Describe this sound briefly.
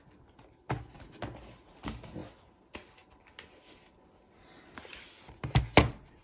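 Knocks and thumps of a Lenovo ThinkPad X240 laptop being handled, turned over and set down on a wooden table.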